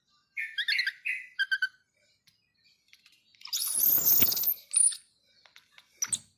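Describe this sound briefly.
Baby macaque giving short, high-pitched squeaky calls, about seven of them spread out.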